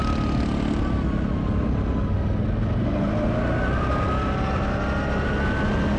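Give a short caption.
CFmoto X8 ATV engine running while riding, heard from the rider's seat over a dense low rumble, its pitch rising and falling gently with the throttle.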